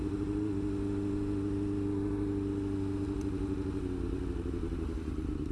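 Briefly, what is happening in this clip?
2005 Suzuki GSX-R600's inline-four engine pulling away hard.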